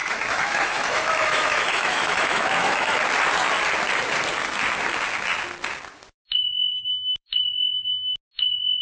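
Applause for about six seconds, fading near the end, then three short steady high beeps, each just under a second long and starting with a click: end-card like-and-subscribe button sounds.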